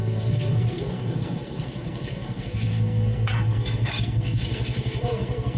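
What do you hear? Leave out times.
Pot of beef broth at a rolling boil.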